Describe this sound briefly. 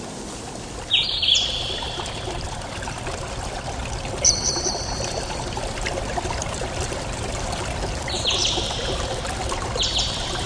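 Steady running water, like a small stream, with four short bird calls scattered over it.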